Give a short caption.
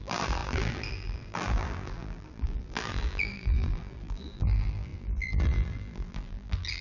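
Badminton singles rally.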